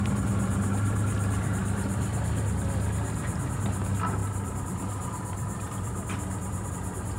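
Steady high-pitched insect buzzing, with a low steady hum beneath it and one faint click about four seconds in.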